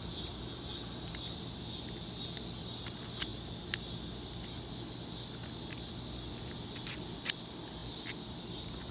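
High-pitched insect chorus, pulsing two or three times a second. A few small sharp clicks come from the metal camlock and key being handled, the loudest about seven and a half seconds in.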